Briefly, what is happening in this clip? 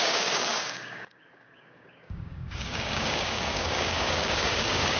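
Cheese puffs crunching and crackling under a car tyre.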